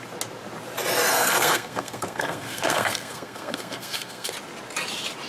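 Fiskars sliding paper trimmer cutting cardstock: the blade carriage is pushed along the rail in one steady stroke of just under a second. A louder brief scrape follows a second later, then light paper rustling and small ticks as the cut sheet is handled.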